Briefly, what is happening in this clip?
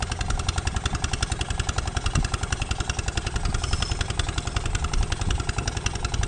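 Small wooden fishing boat's engine running steadily, a fast even chugging with no change in speed.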